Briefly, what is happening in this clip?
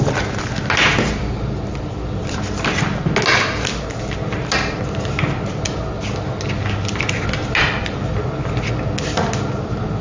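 Scrapbook pages of decorated cardstock being handled and laid out: scattered light rustles and taps.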